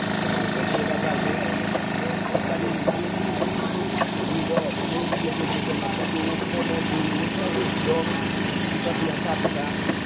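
A steady engine running at a construction site, with workers' voices in the background and a few sharp knocks about four to five seconds in.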